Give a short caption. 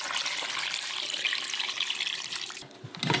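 Kitchen tap running into a stainless steel sink as oxtail pieces are rinsed in a metal colander.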